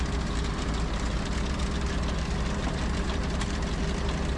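Heavy diesel engines running steadily: a Claas Jaguar forage harvester with a Kemper corn head, and the Autocar dump truck idling alongside it.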